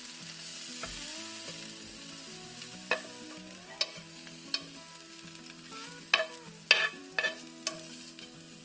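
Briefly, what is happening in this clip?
Freshly stir-fried vegetables sizzling in a hot frying pan while they are scraped out onto a plate of noodles, with repeated sharp clicks and taps of a utensil against the pan and plate.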